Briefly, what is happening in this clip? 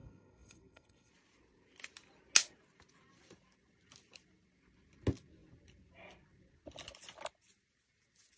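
Marker strokes scratching on paper, with a few sharp clicks and taps in between.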